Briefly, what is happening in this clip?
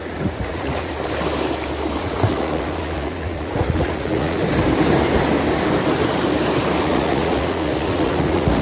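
Sea waves washing against the shore, a steady rushing that swells and eases; the sea is somewhat choppy but calm. Wind rumbles on the microphone underneath.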